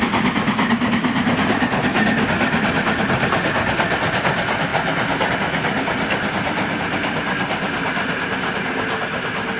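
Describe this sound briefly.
Steam locomotive hauling a passenger train, working under steam as it draws closer and passes.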